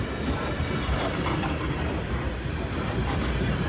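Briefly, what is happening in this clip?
Freight train of tank cars rolling past close by: a steady rumble of steel wheels on rail.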